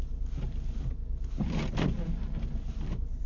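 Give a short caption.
Car engine idling steadily at a fast cold-start idle a little above 1,000 rpm in below-zero cold, a low hum heard from inside the cabin.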